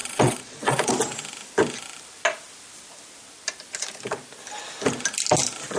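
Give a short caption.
Irregular sharp clicks and clunks of brass .223 cases handled on a wooden bench and run through an RCBS single-stage reloading press, being sized and deprimed one after another.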